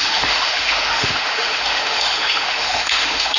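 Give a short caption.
Rain falling steadily on standing floodwater and hard ground.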